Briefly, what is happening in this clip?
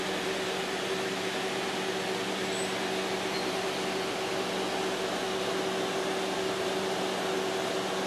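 Steady drone inside the passenger car of a KRD MCW 302 diesel-hydraulic railcar running at an even speed: a constant engine hum with running noise and air-conditioning hiss, holding one pitch throughout.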